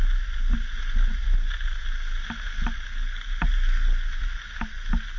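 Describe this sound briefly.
Wind rumbling on the microphone of a camera carried on a ski pole, over a steady hiss of skis sliding on groomed snow.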